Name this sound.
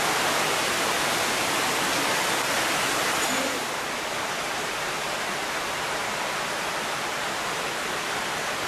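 ambient noise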